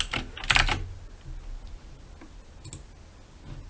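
A few quick keystrokes on a computer keyboard in the first second, then two faint clicks around three seconds in.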